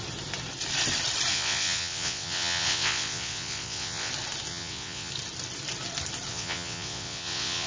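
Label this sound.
frying fish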